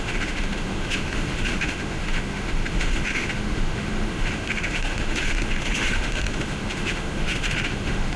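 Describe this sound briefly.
Bicycle rolling along a paved road, heard through a camera mounted on the handlebars: irregular clicks and rattles from the bike and its mount as it goes over the road surface, over a steady low hum.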